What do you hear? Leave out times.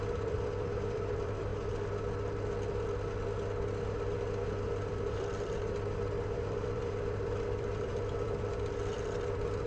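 Pillar drill (bench drill press) motor running with a steady hum while a miniature bit drills through a bone guitar nut.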